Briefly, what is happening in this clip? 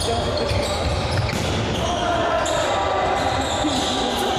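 Handball game sounds in a large sports hall: players shouting and calling to each other, with the ball bouncing on the court floor, all echoing in the hall.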